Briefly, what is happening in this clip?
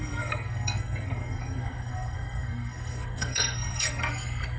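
Sharp metallic clinks and taps of a valve spring compressor, retainers and valve keepers against a Cummins 24-valve cylinder head as a valve spring is compressed and swapped.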